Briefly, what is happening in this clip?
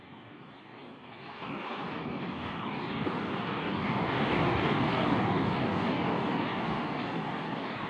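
Ocean surf on a sandy beach.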